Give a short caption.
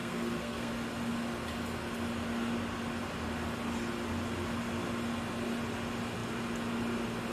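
Steady machine hum, two low tones held over a constant hiss.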